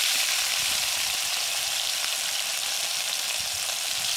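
Masala-coated fish pieces deep-frying in a pan of hot oil, a steady loud sizzle.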